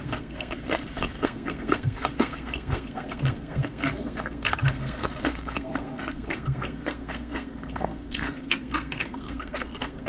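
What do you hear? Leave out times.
A person chewing and crunching mouthfuls of spicy napa cabbage kimchi close to the microphone.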